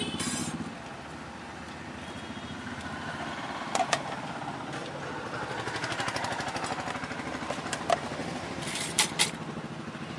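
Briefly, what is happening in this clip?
Metal spatula scraping and clacking against a black iron griddle pan while food is scooped off it, over a low sizzle from the hot pan.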